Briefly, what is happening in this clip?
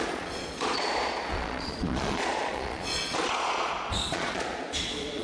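Squash rally.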